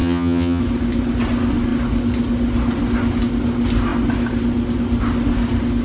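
A steady low electrical hum on one pitch, with faint scattered clicks and knocks over it.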